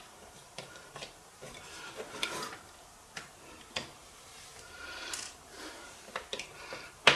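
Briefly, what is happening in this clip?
Hard plastic ice-maker parts being handled and fitted together: scattered clicks, knocks and light rattles.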